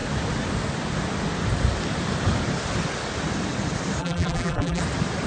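Sea surf breaking on a rocky shore, a steady wash of waves, with gusts of wind buffeting the microphone.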